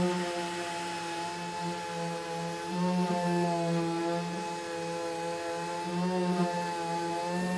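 Random orbital sander running steadily as it sands a gelcoat-faced GRP (fibreglass composite) panel: a continuous motor whine whose pitch wavers slightly.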